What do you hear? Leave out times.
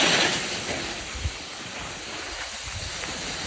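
Skis hissing and scraping over snow during a downhill run, with wind rushing over the microphone.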